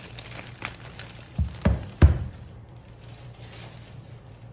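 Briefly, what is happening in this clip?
iPad Pro box packaging being opened by hand: crinkling and tearing of the wrapping, with several sharp knocks as the box is handled.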